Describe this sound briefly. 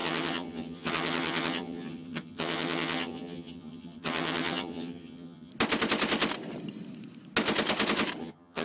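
Belt-fed machine guns firing in bursts.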